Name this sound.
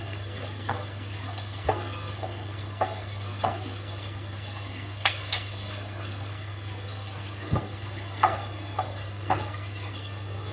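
kitchen utensils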